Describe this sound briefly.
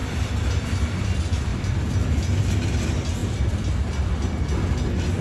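Freight cars of a Union Pacific manifest train rolling slowly past: a steady low rumble with scattered clacks from wheels on rail joints.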